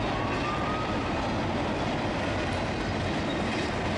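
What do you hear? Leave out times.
Double-stack container cars of a freight train rolling past, a loud, steady rumble of wheels on rail.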